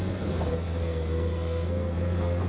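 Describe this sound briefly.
Komatsu PC210 hydraulic excavator's diesel engine running steadily under load.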